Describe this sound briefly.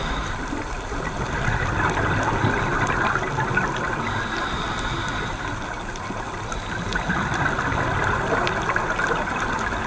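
Scuba diver breathing through a regulator underwater: a short hiss on each breath in.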